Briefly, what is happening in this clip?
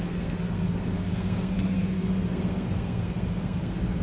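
Steady low mechanical hum at one constant pitch, like a motor or engine running without change.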